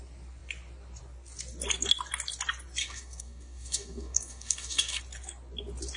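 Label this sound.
glass bottle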